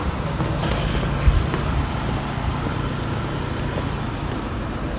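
A car engine idling nearby, a low steady hum, with a single thump about a second in.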